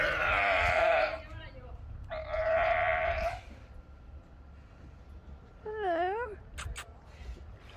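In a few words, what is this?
sea lion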